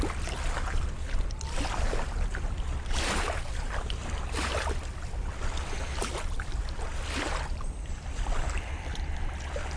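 Wind rumbling on the microphone over water lapping in small waves, with a soft splash every second or two.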